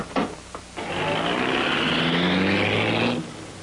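A few short knocks, then a car engine revving up, its pitch rising slightly for about two seconds before it drops away.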